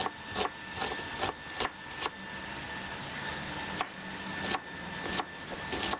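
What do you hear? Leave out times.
Chef's knife chopping an onion on a cutting board.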